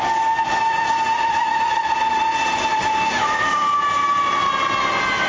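Live band playing a loud, dense drone, with one long high note that swoops up, is held for about four seconds, then leaps higher and slowly sinks.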